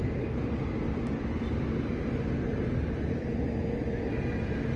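Steady low rumble of city traffic and elevated-railway noise at an open-air subway platform, with no sudden sounds.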